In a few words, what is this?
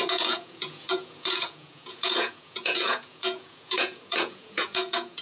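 spatula stirring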